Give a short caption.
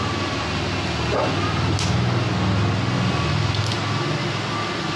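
Nail nippers snipping through a thick, curled toenail.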